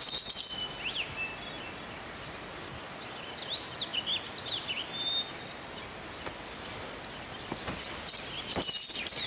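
Small bells on a wrist bracelet jingling as the wrist is shaken, rung as a summons: a burst of about a second at the start and again near the end. Faint bird chirps in between.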